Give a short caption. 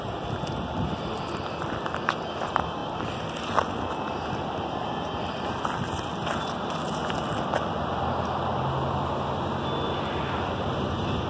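Steady outdoor noise of wind on the microphone beside a flowing stream.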